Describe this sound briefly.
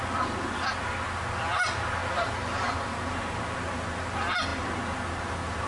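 Canada geese on the water honking.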